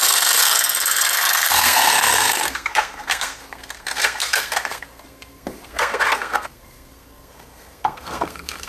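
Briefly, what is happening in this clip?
Cordless drill/driver running in short runs, driving screws into a black plastic housing.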